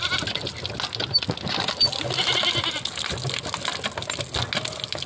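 Hand pump being worked, its mechanism knocking and clicking in quick, irregular strokes, with water splashing into the basin and a few short squeaky calls near the start and about two and a half seconds in.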